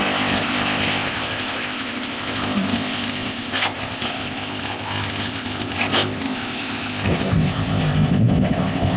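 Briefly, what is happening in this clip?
Komatsu PC78UU mini excavator's diesel engine running at a steady pitch while digging.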